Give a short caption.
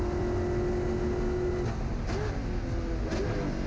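Race car engine heard from inside the stripped cabin, loud and revving hard. Its pitch climbs steadily and drops sharply at each upshift.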